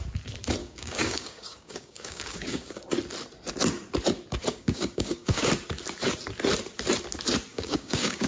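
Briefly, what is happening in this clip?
Thick clay-textured slime with foam beads in it being squeezed, pressed and stretched by hand, giving a dense, irregular run of sticky crackles, pops and squelches.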